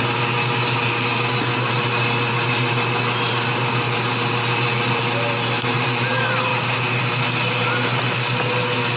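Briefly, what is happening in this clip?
Steady mechanical hum, like a fan or appliance running, unchanging throughout.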